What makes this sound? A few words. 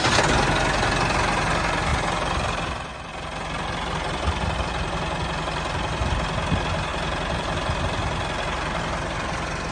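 tractor engine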